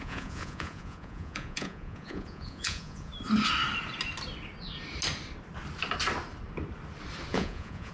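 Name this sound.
hand tools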